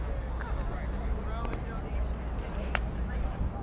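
Busy city-park ambience: a steady low traffic rumble under faint background chatter from people nearby, with a sharp click about three seconds in.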